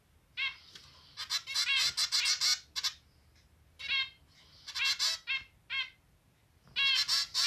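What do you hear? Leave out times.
Zebra finches calling and singing.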